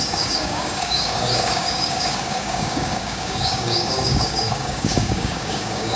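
Small birds chirping in short runs of quick, rising high notes, four times, over a steady low hum. A few dull thumps come a little past halfway.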